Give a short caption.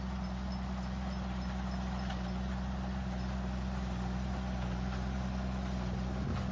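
Heavy diesel engines of crawler bulldozers running under load in a steady, low drone.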